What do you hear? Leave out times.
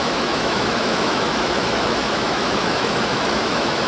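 Steady rushing of a creek or river, an even noise that holds level throughout.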